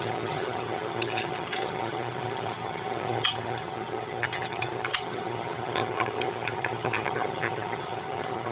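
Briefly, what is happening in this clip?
Scattered small metal clicks and taps of socket head cap screws and a hex key or screwdriver against an aluminium spacer block as it is screwed onto the CNC's Z-axis carriage. A steady mechanical hum runs underneath throughout.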